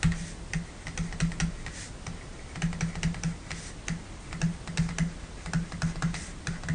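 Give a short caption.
Stylus tapping and scratching on a pen tablet as words are handwritten: faint, quick, irregular clicks, with a low hum that comes and goes.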